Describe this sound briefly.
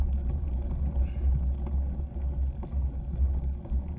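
Ride noise from a 2017 Fuji Jari 1.5 cyclocross bike rolling over rough grass and dirt: a steady low rumble with wind on the camera microphone, broken by many scattered clicks and rattles from the bike jolting over the bumps.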